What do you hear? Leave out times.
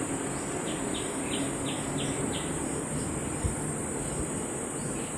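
Steady high-pitched insect chorus of crickets or similar insects.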